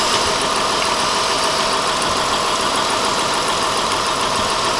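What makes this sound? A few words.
car engine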